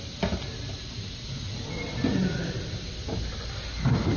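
Three short clunks of hand tools being handled, roughly two seconds apart, with the last the loudest, over a steady low hum.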